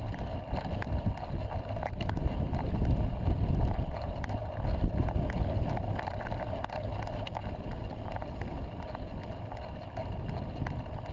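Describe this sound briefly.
Mountain bike riding over a dirt road: steady tyre noise with many small rattling clicks from the bike, and wind rumbling on the microphone.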